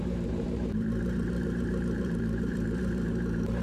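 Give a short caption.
An engine idling, a loud steady drone that holds its level throughout.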